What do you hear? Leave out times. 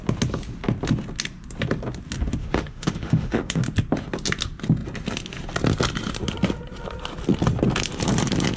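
Crinkling and rustling as the backing film is peeled off a self-adhesive Armaflex foam rubber sheet and the sheet is worked by hand into a van's sheet-metal wall panel, with occasional light thunks against the panel.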